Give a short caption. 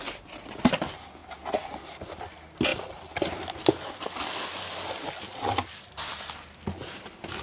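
Bubble wrap crinkling and rustling as a bubble-wrapped package is pulled out of a cardboard shipping box and handled, with scattered sharp clicks and knocks from the cardboard and plastic.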